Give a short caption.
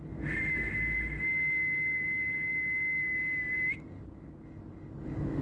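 A person whistling: a few short blips.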